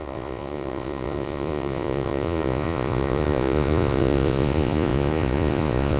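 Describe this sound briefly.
Class 156 Sprinter diesel multiple unit pulling into the platform.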